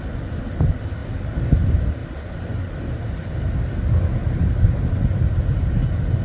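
Low, uneven rumble of wind buffeting the microphone on an open ship's deck, with a faint steady hum underneath.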